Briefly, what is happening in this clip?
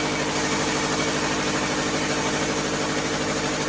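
Powered sawmill saw running steadily, with a constant motor drone and the hiss of the blade ripping wooden boards pushed across its table.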